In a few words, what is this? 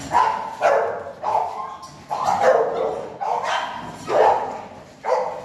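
dog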